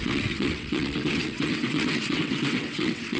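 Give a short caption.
Aztec dance: a quick, steady beat of many rapid strikes, with the dancers' seed-pod ankle rattles (ayoyotes) shaking along to their steps.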